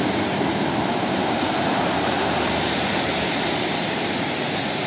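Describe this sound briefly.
Ocean surf washing on a sandy beach at night.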